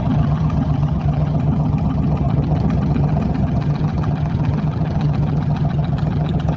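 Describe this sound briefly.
Small boat's engine running steadily with a fast, even pulse, pushing the boat along at trolling speed.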